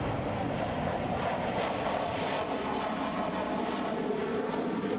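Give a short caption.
F-16 Fighting Falcon fighter jets taking off and climbing away, their jet engines loud and steady, with whooshing tones that sweep up and down as the aircraft pass.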